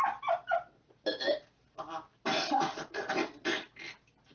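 A man retching and coughing into a paper bag after drinking a blended fast-food meal: a series of short gagging heaves, the loudest run about two and a half to four seconds in.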